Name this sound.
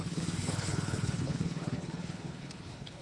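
motorcycle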